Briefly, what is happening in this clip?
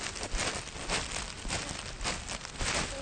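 Dry, crackly rustling of armfuls of freshly cut rice stalks as they are lifted, carried and set down, swelling and fading in irregular bursts, with wind buffeting the microphone.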